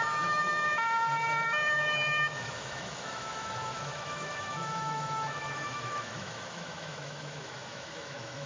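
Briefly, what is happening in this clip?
A BK 117 helicopter's turbine and rotor running steadily and loudly.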